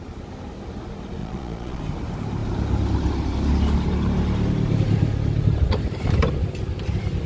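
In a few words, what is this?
car engine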